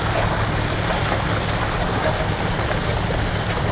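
Water rushing steadily through a small wooden sluice box, carrying gravel, with a steady low hum underneath.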